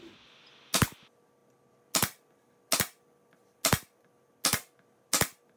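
Pneumatic staple gun firing six times, sharp shots roughly a second apart, driving staples through the shade fabric into a wooden mounting board.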